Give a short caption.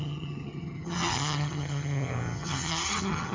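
Ford Fiesta ST mk7's stage 1 1.6 EcoBoost four-cylinder on a Milltek full-tube exhaust, free-revved in several quick blips that rise and fall back between them. Heard at the twin tailpipes.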